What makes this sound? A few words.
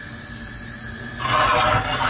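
gas burner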